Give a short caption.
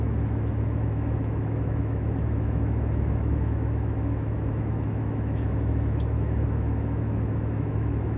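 Airbus A320 cabin noise in flight.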